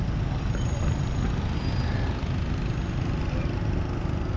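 Road traffic heard from a moving motorbike: a steady low rumble of scooter and tuk-tuk engines mixed with wind buffeting the microphone.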